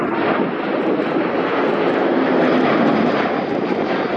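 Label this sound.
jet engine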